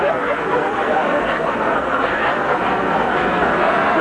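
Audience laughing and chattering steadily, many voices blended together with no single clear speaker.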